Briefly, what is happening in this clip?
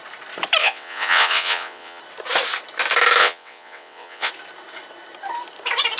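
Plastic motorcycle fairing panels being handled and pulled off a crashed race bike: irregular clatters, rustles and scrapes.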